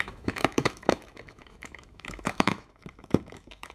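Fingers picking at and tearing open a cardboard advent calendar door: an irregular run of scratchy crinkles and small clicks, with one sharp snap at the very end.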